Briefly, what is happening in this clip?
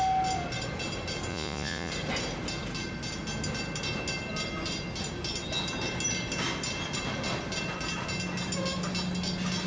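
Freight train rolling past: a steady rumble and clatter of wheels on the rails.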